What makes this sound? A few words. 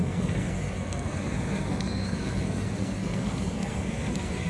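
truck engine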